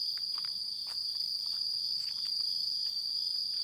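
Steady high-pitched chorus of night insects, with scattered soft footsteps on a gravel path.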